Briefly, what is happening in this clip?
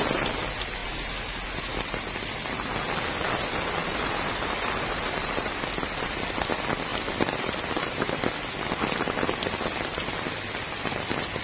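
Heavy rain falling steadily on seedling beds, puddles and wet ground.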